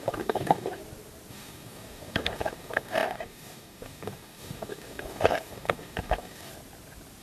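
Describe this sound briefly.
Muffled underwater sound through an action-camera housing: water sloshing and bubbling with irregular knocks and scrapes as the housing moves among rocks during a struggle with an octopus.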